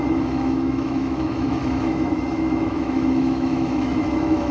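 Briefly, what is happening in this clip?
Off-road vehicle's engine idling steadily while the vehicle stands still.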